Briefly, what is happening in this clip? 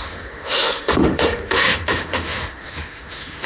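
Close-up eating sounds from a person eating rice by hand: chewing and wet mouth clicks at an irregular pace.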